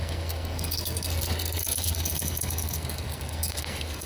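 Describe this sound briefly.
Metal jingling and scattered sharp clicks of dog tags and leash clips on dogs walking on leashes.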